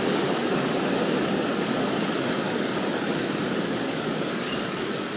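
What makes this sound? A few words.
waterfall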